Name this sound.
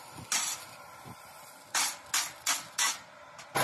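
arc welder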